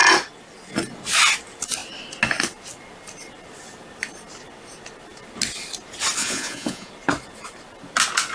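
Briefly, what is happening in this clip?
Hands handling a trading card and its clear plastic holder: scattered rustles, scrapes and light clicks.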